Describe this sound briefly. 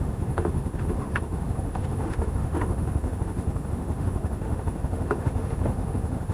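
Steady low rumble of wind and sea, with scattered light clicks and knocks.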